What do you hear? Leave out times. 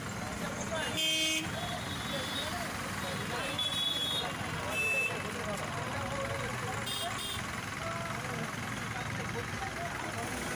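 Congested street traffic with a crowd of people talking: motorbikes and cars moving slowly, with several short horn toots.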